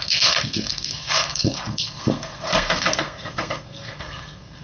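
Crisp, flaky baked spinach börek pastry crackling as it is broken and torn apart by hand, a quick run of small crackles that thins out after about three and a half seconds.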